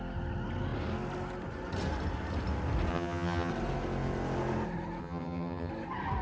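Muscle car engine running hard while its rear tyres screech and skid in a smoky burnout spin.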